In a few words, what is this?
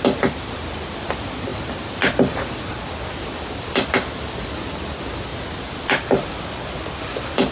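amp control knob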